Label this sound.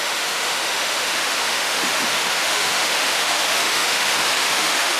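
rain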